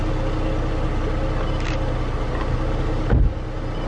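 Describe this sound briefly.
Vehicle engine idling steadily, a constant low hum.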